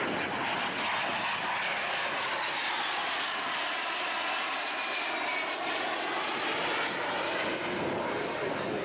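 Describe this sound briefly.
Jet engines of a formation of vintage jet fighters (a MiG-15 and twin-boom de Havilland jets) passing in a flypast: a loud, steady rushing jet roar with a whooshing sweep in tone as the formation goes by.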